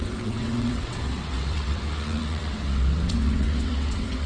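A motor vehicle running with a steady low rumble and a hiss of road or wind noise over it.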